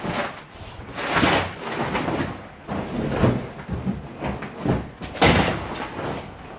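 Old carpet and underlay being pulled up and handled on the floor: irregular scraping and rustling swishes, with a sharp knock near the end.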